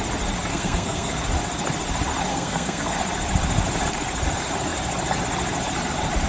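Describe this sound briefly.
Steady outdoor background noise of flowing water rushing through a concrete channel.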